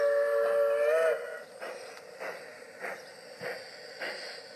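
G-scale model steam locomotive blowing a two-note chime whistle for just over a second, its pitch bending up as it cuts off, then chuffing slowly and evenly, about one and a half chuffs a second.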